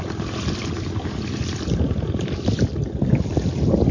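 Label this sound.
wind noise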